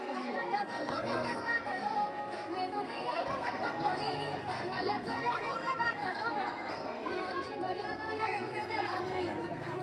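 A large crowd of children chattering, many voices talking over one another at once.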